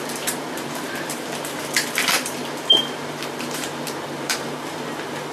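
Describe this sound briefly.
Small plastic toy figures and mini shopping bags handled and set down on a table.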